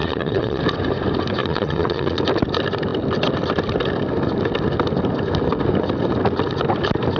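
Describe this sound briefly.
Mountain bike descending a rocky forest trail at speed.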